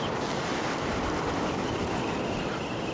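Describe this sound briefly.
Ocean surf breaking and washing up a sandy beach: a steady rush of noise.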